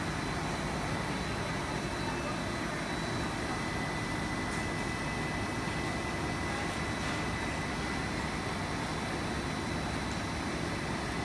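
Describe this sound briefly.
Cast film extrusion line running: a steady, even machine noise with a faint high whine held throughout.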